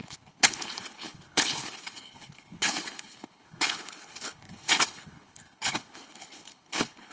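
A jimador's coa, a long-handled flat-bladed harvesting tool, chopping the leaves off an agave heart: seven sharp chops, roughly one a second.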